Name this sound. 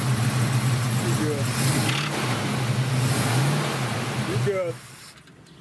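car engine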